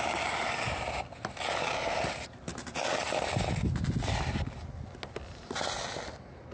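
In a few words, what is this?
snow scraping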